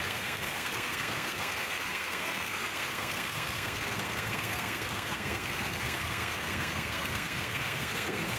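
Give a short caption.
Heavy rain pouring down, a steady dense hiss.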